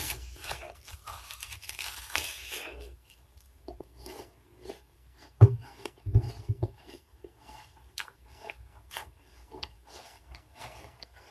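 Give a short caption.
A person bites into a raw apple.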